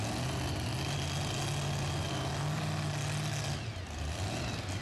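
Supercharged engine of a super modified two-wheel-drive pulling tractor idling steadily, with a brief dip in level just before 4 seconds in.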